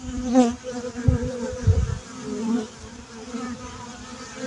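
Honeybees buzzing in flight around a hive entrance, the pitch of the buzz wavering as individual bees pass close by. Two brief low rumbles about one and two seconds in.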